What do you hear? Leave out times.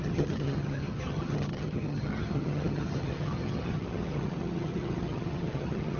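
Cabin sound of a Scania K280UB bus on the move, its 9.3-litre five-cylinder Scania DC9 diesel running with road noise.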